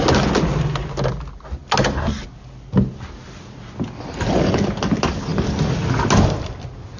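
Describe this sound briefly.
Home elevator running, with a noisy rumble and several sharp clunks and knocks from the cab and its sliding door.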